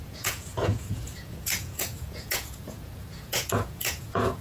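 Scissors snipping through burlap fabric: about ten short snips at an uneven pace, several coming close together near the end.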